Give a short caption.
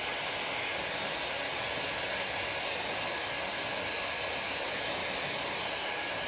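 Hand-held hair dryer blowing steadily, a rushing air noise whose tone shifts a few times.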